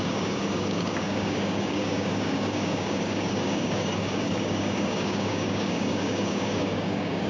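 Steady rushing air noise of ventilation fans with a low hum under it. A faint high whine sits over it and stops near the end.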